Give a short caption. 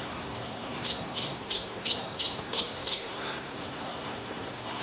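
Bush ambience: a steady high-pitched insect drone.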